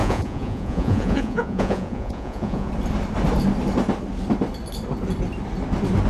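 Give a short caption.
Inside a moving train carriage: a steady low rumble and hum with irregular knocks, rattles and clicks from the wheels and bodywork over the track, a rough, shaking ride.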